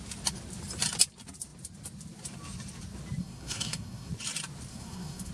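Low steady rumble of an idling safari vehicle's engine, with a few short rattles and clicks near the start and again about three and a half seconds in.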